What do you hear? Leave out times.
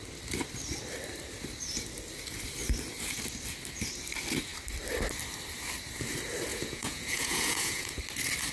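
Dry grass crackling as it burns in a smouldering pile and rustling as it is pushed into the fire with a wooden stick.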